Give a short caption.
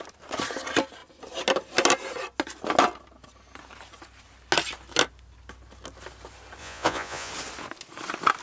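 Cooking gear being handled and set out: irregular clinks, knocks and clatters of utensils and dishes.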